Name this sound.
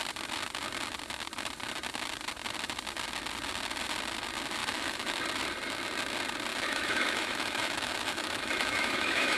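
firework fountain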